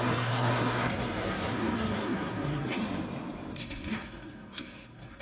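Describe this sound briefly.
Metal lathe running under cut, turning down a TH400 transmission output shaft: a steady motor hum with a high hiss from the cutting.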